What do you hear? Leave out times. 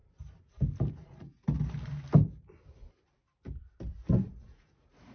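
Long wooden boards knocking as they are handled and set down on a plywood-type subfloor: a series of dull thuds and knocks.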